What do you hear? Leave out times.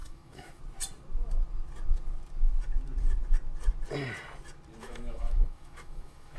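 Stock muffler of a Royal Enfield Interceptor 650, with its chrome cover, being twisted left and right by hand on the exhaust pipe to work it loose: a run of metal scraping, rubbing and clicking.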